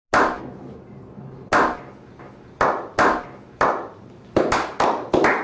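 A slow clap: single, echoing hand claps spaced more than a second apart at first, quickening into faster clapping near the end.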